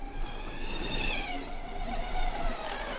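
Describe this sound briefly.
Electric motor whine of an Outrider Coyote rear-wheel-drive electric trike, its pitch rising and falling as the rider speeds up and slows on a steep grassy climb.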